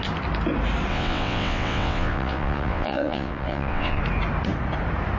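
Aerosol spray paint can hissing in one continuous spray that stops abruptly a little over one and a half seconds in. About two and a half seconds in there is a short cough, followed by a few sharp ticks.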